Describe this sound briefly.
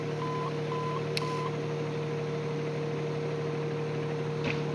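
Fire engine's diesel idling with a steady hum, lights on, ready to roll.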